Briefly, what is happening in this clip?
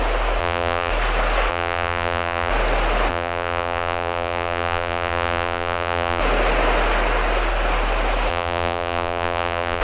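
Small waves breaking and washing onto a shallow sandy sea shore, a steady continuous surf.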